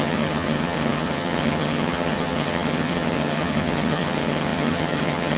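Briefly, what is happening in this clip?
Selective laser sintering printer running as its laser head traces a layer: a steady mechanical hum with a constant low tone and a fainter high one, with a few faint ticks.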